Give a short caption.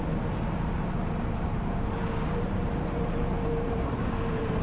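Steady drone of heavy diesel machinery, a CAT 740B articulated haul truck and a CAT excavator running at the dig.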